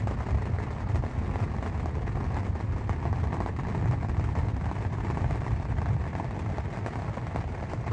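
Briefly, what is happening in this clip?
Steady heavy rain drumming on the canvas roof of a canvas tent, heard from inside as a dense, constant patter.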